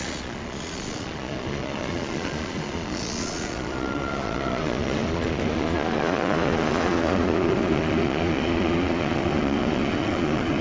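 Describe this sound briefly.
A train running past on the rails.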